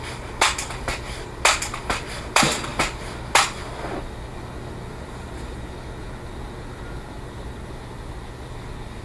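Scoped air rifle fired five times in quick succession, about one shot a second, each sharp crack followed shortly by a fainter click. The shooting stops about three and a half seconds in, leaving only a low steady background.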